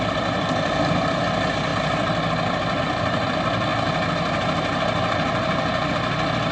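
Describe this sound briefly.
Diesel engine of a MAN EfficientLine 2 tractor unit running steadily as the articulated truck reverses slowly onto a loading dock.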